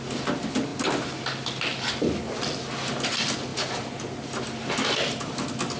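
Light handling noises at a table: paper rustling and scattered soft clicks and knocks, over a steady low room hum.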